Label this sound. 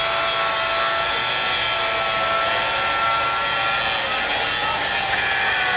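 grinder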